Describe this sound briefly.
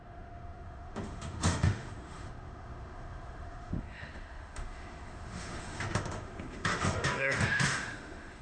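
Oven being loaded and unloaded: a click.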